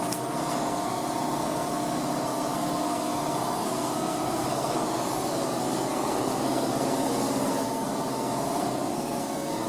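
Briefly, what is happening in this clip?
Steady machine drone: several constant tones with a hiss over them, running unchanged.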